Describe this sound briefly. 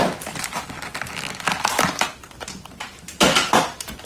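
Small cardboard toy-car box being opened by hand: irregular rustling, crinkling and tearing of the card and its insert tray, broken by sharp snaps and clicks.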